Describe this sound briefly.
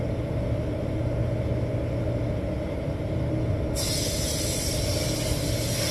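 Steady low drone of a spray booth's ventilation.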